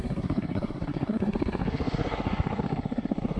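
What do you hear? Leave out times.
Aircraft passing overhead.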